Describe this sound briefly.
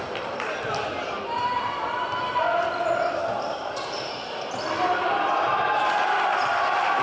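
A basketball being dribbled on a hardwood court, bouncing repeatedly, with voices calling and shouting around the gym.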